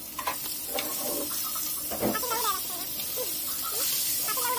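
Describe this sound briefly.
Metal utensils clinking and knocking against an aluminium cooking pot of potato curry, scattered clanks with stirring.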